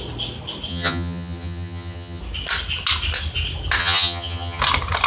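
Sharp clicks and crinkling from fingers handling a cut soft-drink can and the parts fitted into it, in a scattered series; the loudest click comes about two and a half seconds in, with denser crinkling near the end.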